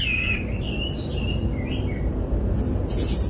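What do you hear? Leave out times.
Caged orange-headed thrush giving short, high chirps.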